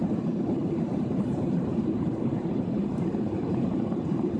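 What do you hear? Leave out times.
Steady low roar inside a jet airliner's passenger cabin in flight: engine and airflow noise, loud and unchanging.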